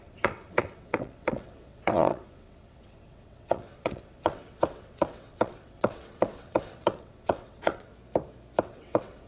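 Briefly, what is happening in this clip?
Knife chopping vegetables on a wooden cutting board.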